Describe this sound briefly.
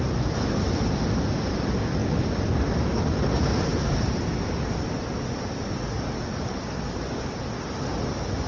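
Rough sea.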